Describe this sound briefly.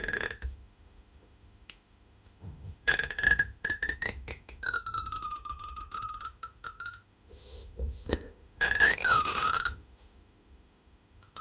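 A finger strummed along the teeth of a plastic hair comb. Each stroke is a fast run of clicks that blends into a buzzing tone, its pitch bending up and down as the finger speeds up and slows.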